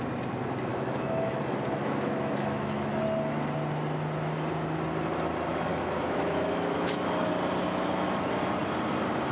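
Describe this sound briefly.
Engine and road noise inside a vehicle's cabin as it accelerates onto a highway.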